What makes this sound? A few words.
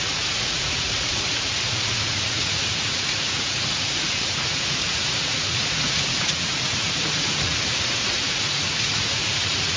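background noise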